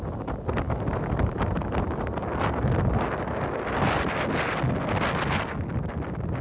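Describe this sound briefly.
Strong wind buffeting the microphone on the open deck of an icebreaker moving through drift ice, rising and falling in gusts, with the ship's running noise beneath it.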